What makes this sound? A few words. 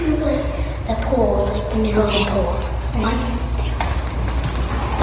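footsteps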